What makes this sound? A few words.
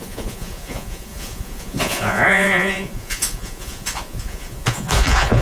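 knocks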